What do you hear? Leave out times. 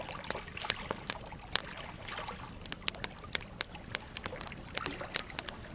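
Bonfire crackling: frequent sharp snaps and pops of burning wood, a few of them much louder, over a steady rush of flames.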